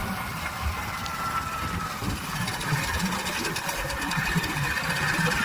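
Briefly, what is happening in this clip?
Small motorcycle engine running with a fast, uneven rattle while riding along the road at low speed.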